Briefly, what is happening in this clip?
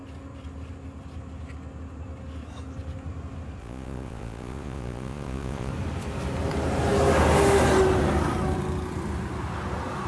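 Motor vehicle passing on the road.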